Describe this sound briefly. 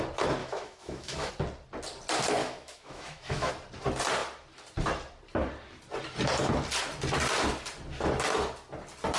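A flat bar levering up old wooden floorboards.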